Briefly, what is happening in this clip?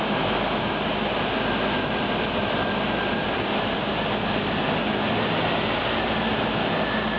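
Cabin noise of a single-engine light aircraft on landing approach: a steady engine and propeller drone over rushing air, with a whine in it that sinks slowly in pitch as power is brought back for the landing.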